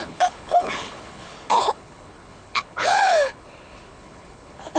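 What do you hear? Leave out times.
A woman choking and gasping as she is strangled.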